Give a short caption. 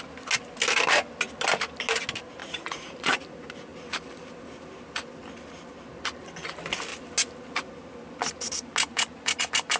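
Metal automatic-transmission parts, a clutch drum and its parts, clinking, clattering and scraping as gloved hands take them apart. Scattered sharp clicks.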